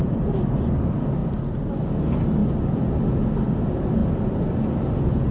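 Airbus A380 cabin noise in flight: the engines and airflow heard as a steady low rumble through the cabin.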